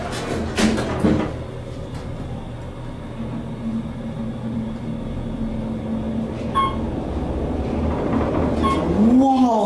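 Otis traction elevator doors sliding shut, closing with two knocks about a second in. The car then starts and rides up fast, with a steady rumble and hum in the cab, a held tone in the middle and two short beeps, near 7 s and 9 s.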